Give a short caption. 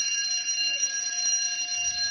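Fire alarm bell ringing continuously, a steady unbroken ring at constant loudness.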